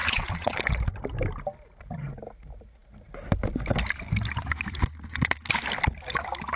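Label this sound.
water splashing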